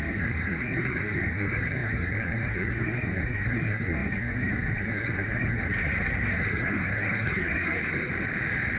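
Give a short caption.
BMW GS adventure motorcycle riding at a steady cruising speed: a continuous engine drone under a steady rush of wind over the microphone.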